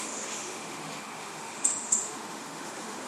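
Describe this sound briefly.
Short, high bird calls, each a quick falling note.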